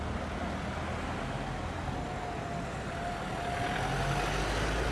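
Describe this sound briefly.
Town-centre road traffic: cars and heavier vehicles passing in a steady rush of engine and tyre noise.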